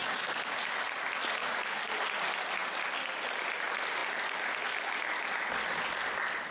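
Congregation applauding: dense hand-clapping that starts at once and dies away about six and a half seconds in.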